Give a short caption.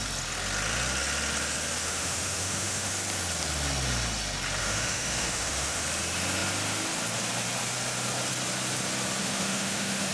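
Land Rover Discovery's engine working off-road, its revs dropping and climbing again several times, over a steady hiss.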